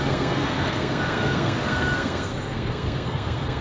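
A vehicle's reversing alarm sounds a series of short, evenly spaced beeps that fade out about two seconds in, over the steady low hum of a heavy vehicle engine running.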